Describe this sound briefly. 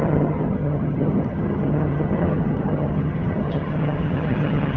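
Boeing 747's four jet engines at takeoff power: a steady roar through the takeoff roll that grows louder and brighter as the aircraft lifts off and passes close, with a fan whine falling in pitch.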